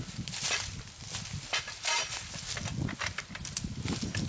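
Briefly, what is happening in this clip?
Irregular sharp snaps and cracks of woody honeysuckle roots and stems being handled and broken.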